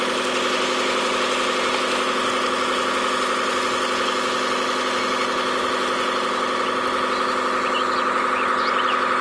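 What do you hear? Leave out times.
Scale RC construction model running steadily: an even, idling engine-like sound with a constant whine.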